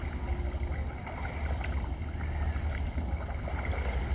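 Steady low wind rumble on the microphone, with faint scattered ticks above it.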